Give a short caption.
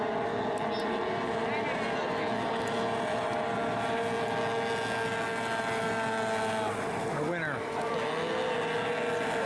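Outboard motors of several small racing hydroplanes running at full throttle, a steady mix of high engine whines at once.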